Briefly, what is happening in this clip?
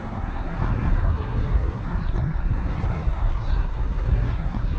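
Wind buffeting the microphone of a camera on a moving bicycle, a steady low rumble.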